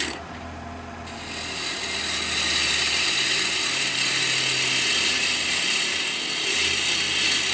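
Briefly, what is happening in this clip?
Gouge cutting the outside of a spinning red oak blank on a wood lathe: a steady scraping hiss of shavings coming off over the lathe motor's hum, breaking off briefly a few times.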